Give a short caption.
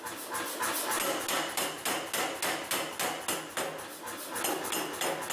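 Air power hammer working hot steel on a tong-forging jig: runs of quick, evenly spaced blows of the top die, stopping briefly several times as the piece is moved, with the hammer's steady running noise underneath.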